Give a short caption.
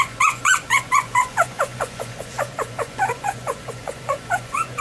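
Two-week-old Miniature Schnauzer puppies whimpering and squeaking. Scattered short, falling squeaks come first.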